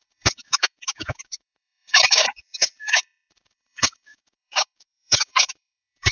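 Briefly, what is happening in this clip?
Short, irregular clicks and scrapes from a soldering iron tip and a spring-loaded desoldering pump working on a circuit board's solder pads, as capacitors are desoldered.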